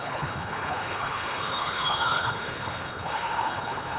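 Echoing indoor volleyball gym: spectators and players chattering and calling out all at once in a large hall, with a ball bouncing on the hardwood floor.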